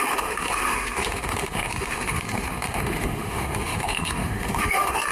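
Mountain bike riding over a loose, rocky trail: tyres crunching over stones, with frequent irregular rattles and knocks from the bike, and wind on the microphone.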